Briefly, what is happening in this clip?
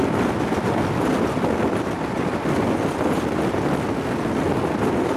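Wind rushing over a microphone held out of a high-speed train's window, mixed with the steady running noise of the HST on the rails at speed. The noise stays steady, with no distinct events.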